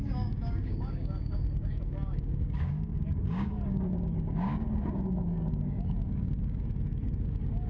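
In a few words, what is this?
car engine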